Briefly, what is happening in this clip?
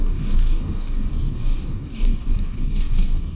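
Mountain bike descending a dirt and rock trail at speed: continuous wind and tyre rumble on the camera microphone, with frequent rattles and clicks from the bike's chain and parts as it jolts over bumps.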